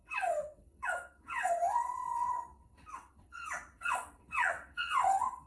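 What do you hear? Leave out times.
African grey parrot imitating a dog: a quick string of short, falling yelps and barks.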